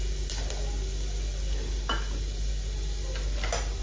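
Cumin seeds sizzling faintly in hot oil in an aluminium pressure cooker, with a few sharp crackles and pops, several in the first second and one a little before the end.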